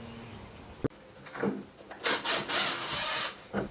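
Cordless drill-driver running in a few short bursts, backing screws out of a fibreglass camper pop top to free the tent, starting about halfway in.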